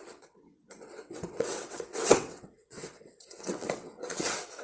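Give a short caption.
Cardboard mailer box being torn open by hand and its contents slid out.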